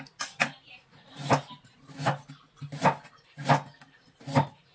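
Large kitchen knife chopping through food onto a wooden cutting board, a steady series of knocks about one every 0.8 seconds.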